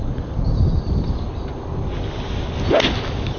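A golf iron swung at a ball: a brief swish, then one crisp, loud strike of clubface on ball a little after two and a half seconds in.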